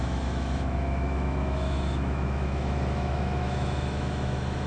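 A motor vehicle's engine running at a steady low hum, with a high hiss that comes and goes three times.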